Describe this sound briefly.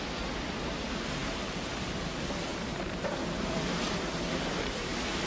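Steady rush of wind and churning sea water along the side of a moving container ship.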